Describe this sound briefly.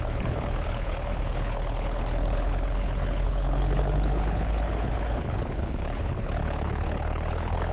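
New Holland T5050's four-cylinder diesel engine running while driving, heard close to its upright exhaust stack. The engine note is loud and steady, stepping to a different pitch several times.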